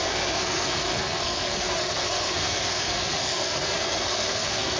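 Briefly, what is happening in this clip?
Jet engines of a twin-engine widebody airliner, an Airbus A330, running loud on the runway.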